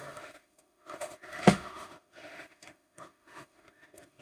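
Pet hedgehogs eating cockroaches from a bowl and shuffling through wood-shaving bedding: irregular short crunches and rustles, with one loud thump about one and a half seconds in.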